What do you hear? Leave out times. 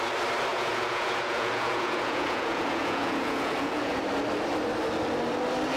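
Ducati Desmosedici GP21 MotoGP bike's V4 engine running as the bike rides off down pit lane.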